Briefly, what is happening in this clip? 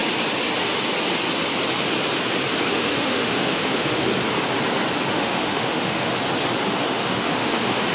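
Waterfall water cascading over rocks.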